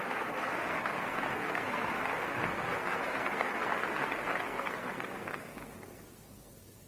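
Audience applauding steadily, then dying away about five and a half seconds in.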